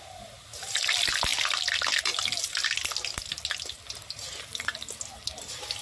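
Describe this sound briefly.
Urad dal fritters frying in hot oil in a wok.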